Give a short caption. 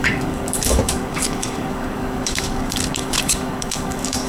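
Clear scotch tape being pulled off and pressed down over a wire.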